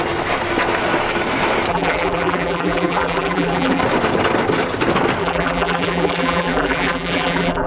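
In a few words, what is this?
snowplow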